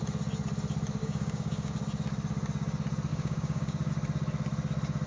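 Small petrol engine of a portable milking machine running steadily with a fast, even beat, driving the vacuum pump while the teat cups are on the cow.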